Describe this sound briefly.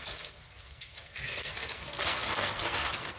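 Aluminium foil crinkling and crackling continuously as hands fold and crimp it around a joint of meat.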